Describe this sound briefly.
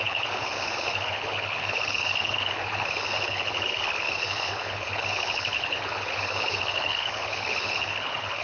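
Outdoor summer chorus of calling insects and frogs.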